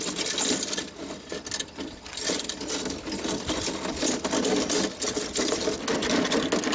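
Steel foothold traps and their chains clinking and rattling against each other and the galvanized can as a bunch of them is lowered on a hook into the dye, a dense run of metal clicks with brief lulls.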